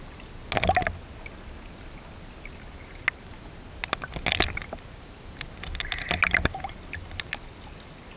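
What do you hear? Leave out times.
Water splashing and sloshing against a waterproof camera housing held at the surface.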